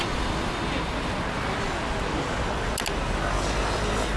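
Outdoor city ambience: a steady low rumble of traffic with faint distant voices, and a sharp double click about three seconds in.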